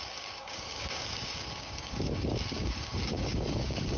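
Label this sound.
welding arc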